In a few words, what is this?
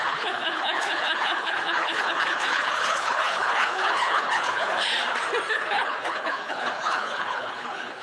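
audience laughter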